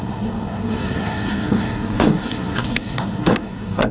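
Car door being handled, with a few sharp knocks and clunks, the loudest about two seconds in and another near the end, over a steady low hum.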